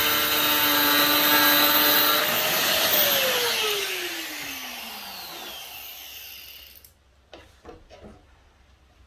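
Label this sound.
grinder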